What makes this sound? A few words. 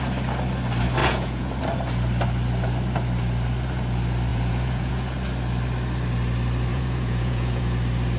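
diesel engine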